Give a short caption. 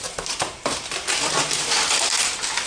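Foam wrap sheeting and crumpled brown packing paper rustling and crinkling as they are pulled out of a shipping box.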